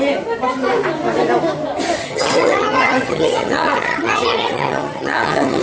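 A crowd of children chattering and talking over one another, many voices at once.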